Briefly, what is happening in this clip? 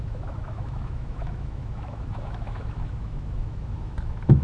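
Light splashing and lapping of water at the side of a bass boat as a hooked bass is brought alongside, over a low steady rumble.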